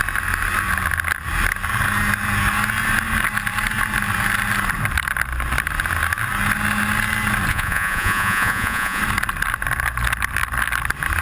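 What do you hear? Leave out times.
Snowmobile engine running under way, its pitch rising and falling over and over as the throttle is worked, over a steady high whine. A rattle clicks throughout; the rider does not know its cause.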